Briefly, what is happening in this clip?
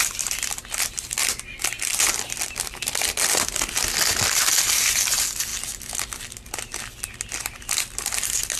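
Foil wrappers of Panini Prizm baseball card packs crinkling and tearing as they are pulled open by hand, in irregular bursts, with cards being handled and set down in between.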